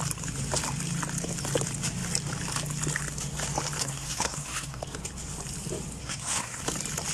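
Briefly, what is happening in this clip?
Soaked dirt blocks being crumbled and squeezed by hand in a tub of water: continuous sloshing and splashing of muddy water with many small wet crackles as the blocks break apart, over a low steady hum.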